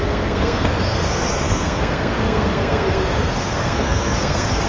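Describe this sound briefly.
Steady hiss of forest ambience.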